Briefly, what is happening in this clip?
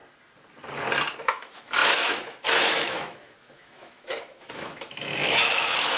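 Carriage of a Brother KH-260 bulky knitting machine being pushed back and forth across the needle bed, knitting rows.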